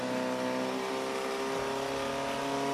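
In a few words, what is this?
fire pump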